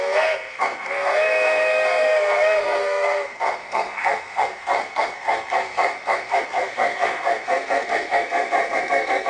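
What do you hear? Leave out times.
Large-scale model steam locomotive's onboard sound system: three chime-whistle blasts, the last one long.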